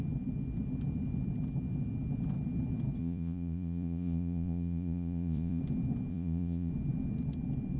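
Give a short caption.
Steady low rumble of cabin noise inside an Airbus A340-600 in flight, from its four Rolls-Royce Trent 500 engines and the airflow over the fuselage, with a thin steady high whine above it.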